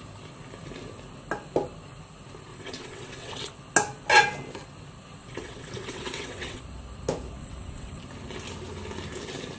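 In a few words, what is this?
ladle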